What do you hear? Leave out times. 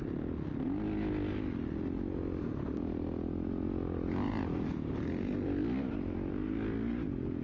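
Dirt bike engine running continuously while riding, its pitch rising and falling repeatedly as the throttle is worked.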